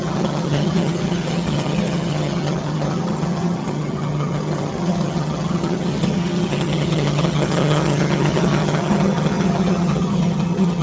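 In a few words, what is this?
lawn mower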